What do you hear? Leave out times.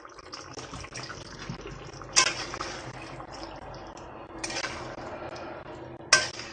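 Marinated chicken pieces are slid into a pan of simmering spiced gravy and stirred with a metal spatula. The liquid makes a steady, faint bubbling wet sound, broken by three sharp knocks or scrapes of the spatula against the pan.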